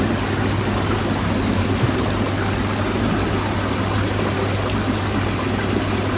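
Koi pond water running steadily, a constant stream-like rush with a steady low hum beneath; it cuts off suddenly at the very end.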